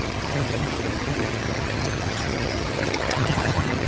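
Shallow river water running as a steady rush, with a few soft low thumps.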